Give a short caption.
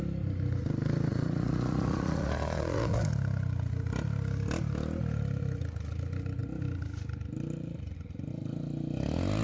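Yamaha TTR125 dirt bike's single-cylinder four-stroke engine revving up and falling back again and again as it rides the trail, rising and falling in pitch and getting louder as the bike comes near.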